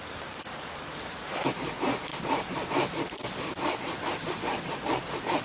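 Newly lit kindling fire of dry twigs crackling with sharp irregular pops, over repeated scraping and rustling of sticks being handled at the fire.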